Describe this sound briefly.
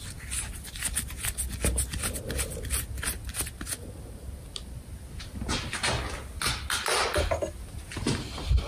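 Phillips screwdriver working the small screws out of a removed motorcycle ignition switch's plastic housing: faint scattered clicks and handling scrapes.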